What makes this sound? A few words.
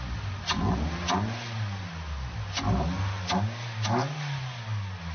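car engine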